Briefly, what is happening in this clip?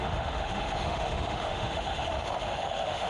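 Small electric motor of a 1:16 SUNTEX S727 RC monster truck whining steadily as it drives, with the tyres and chassis rattling over gravel, heard from a camera mounted on the truck.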